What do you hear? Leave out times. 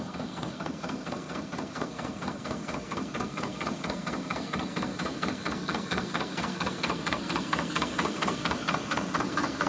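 A narrowboat's Lister diesel engine running under way, a steady rapid thumping beat as the boat passes close by.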